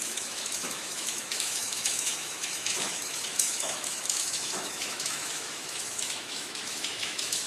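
Steady rain falling: an even hiss with scattered louder drop taps.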